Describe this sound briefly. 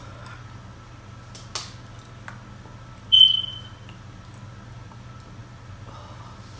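Close-up eating sounds: soft wet smacks and squishes of chewing boiled seafood and potatoes, over a steady low hum.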